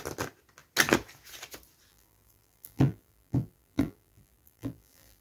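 A deck of cards being shuffled by hand: a quick flurry of card clicks at the start and again about half a second in, then single soft taps about every half second.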